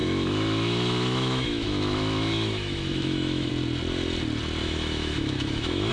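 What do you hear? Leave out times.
Honda CRF230F's air-cooled single-cylinder four-stroke engine heard from the saddle, revving up and dropping back again and again as it is ridden up a gravel hill climb.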